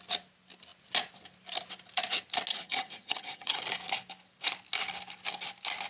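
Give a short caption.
Scissors cutting through a clear plastic PET bottle: a run of irregular, sharp snips and clicks as the blades work around the bottle's middle.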